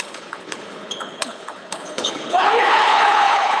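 Table tennis rally: a ball clicking off bats and table in a quick irregular series of sharp clicks in a large hall. About two and a half seconds in the rally ends and a loud burst of shouting and cheering from several voices takes over.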